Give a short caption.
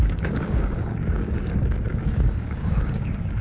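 Mountain bike ridden fast on a rough dirt trail: tyres rolling over stones and the bike rattling and knocking over bumps, over a dense, uneven rumble.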